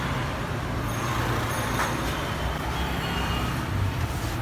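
Street traffic noise, with a minivan's engine running as it passes close by: a steady low hum over the general noise of the road. There is a single short click about two seconds in.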